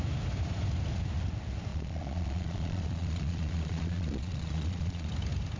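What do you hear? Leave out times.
A stream of Harley-Davidson V-twin motorcycles riding past, their engines making a steady, low-pitched rumble.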